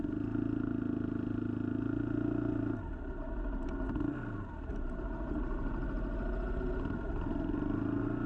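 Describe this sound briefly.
Suzuki Gixxer 150's single-cylinder engine running as the bike pulls away and accelerates.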